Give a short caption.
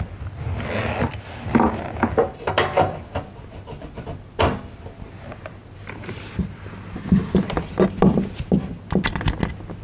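Hands handling a kotatsu heater's power cord under a wooden table: rubbing and knocks on wood.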